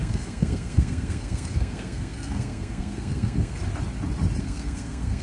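Kobelco crawler excavator's diesel engine running as the arm and bucket move through the soil, with wind buffeting the microphone in uneven low gusts.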